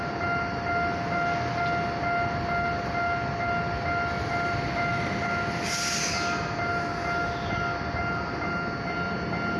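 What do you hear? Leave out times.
Level-crossing alarm ringing in a steady, evenly repeating tone while a Tokyo Metro Ginza Line 1000-series subway car creeps out of the tunnel toward the crossing with a low rumble.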